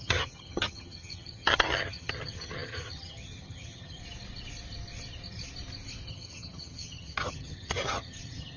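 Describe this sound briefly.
Insects chirping steadily in a high, even rhythm.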